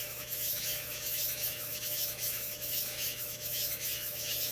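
A micarta knife scale rubbed by hand on coarse sandpaper over a flat granite slab: scratchy sanding strokes, about two a second. The scale's back is being flattened and roughed up in figure-eight strokes.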